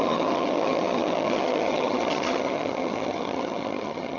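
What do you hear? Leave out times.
Passenger train passing close by, led by CSX F40 diesel locomotives.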